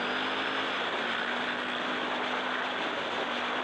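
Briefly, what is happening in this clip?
Quad bike (ATV) engine revving up and down as it is ridden along a dirt track, under a loud rushing of wind and tyre noise.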